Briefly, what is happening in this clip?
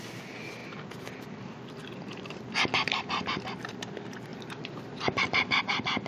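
A puppy growling in three short, rattling bouts while it eats from its food bowl, a warning growl over its food.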